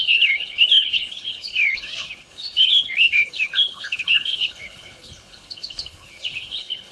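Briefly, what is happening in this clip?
Small birds singing.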